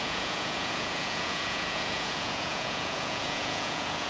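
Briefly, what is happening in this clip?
Diesel engine of a heavy-haulage tractor unit running steadily at low speed as it slowly pulls a heavy trailer.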